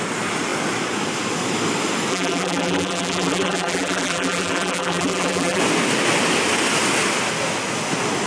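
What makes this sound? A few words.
ocean waves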